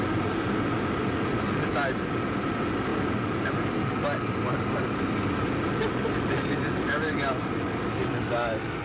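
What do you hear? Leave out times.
Steady road and engine noise inside a moving car's cabin, with faint snatches of voices now and then.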